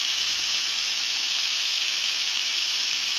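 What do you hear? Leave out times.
Meat and merguez sausages frying in hot fat on a large flat pan: a steady sizzling hiss, with a few faint knocks here and there.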